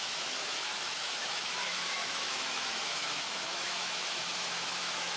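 Plaza fountain jets spraying and splashing into the pool, a steady rush of water, with people talking faintly underneath.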